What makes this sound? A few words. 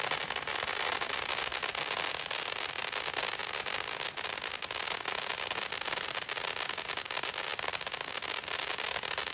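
firework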